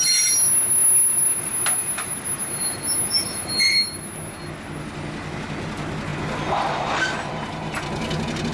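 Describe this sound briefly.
End-cab diesel switcher locomotive running as it pulls tank cars.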